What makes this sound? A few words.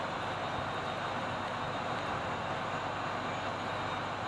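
vehicle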